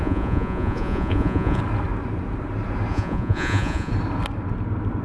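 Steady low rumble of a car's engine and tyres heard from inside the moving car's cabin, with a brief hiss about three and a half seconds in.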